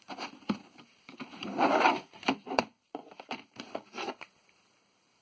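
Plastic CD jewel case being handled: a run of small clicks and taps as it rubs and slides on cardboard, with a longer, louder scrape about one and a half seconds in. The handling stops a little before four and a half seconds in.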